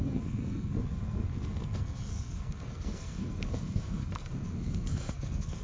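Wind rumbling on the microphone, with a few light clicks and water sounds as a dip net is worked in a live-shrimp bait bucket.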